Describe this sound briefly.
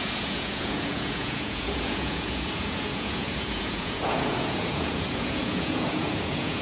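Steady hiss of factory-floor background noise.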